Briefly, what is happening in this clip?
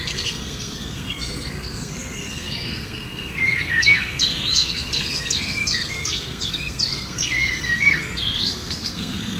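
Birds chirping busily, a stream of short high chirps and quick rising and falling calls, faint in the background.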